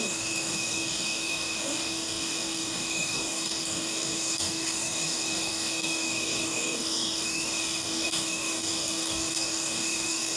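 Small electric drive motor and gearing of a model lift bridge running steadily as it raises the span: a constant hum with a thin high whine, and several sharp clicks from the mechanism spread through it.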